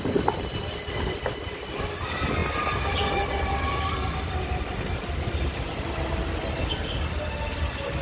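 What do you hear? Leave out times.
Open-sided sightseeing cart running along: a steady low rumble and rattle of the ride.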